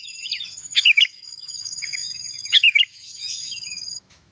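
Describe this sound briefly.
Sooty-headed bulbul (kutilang) singing busily.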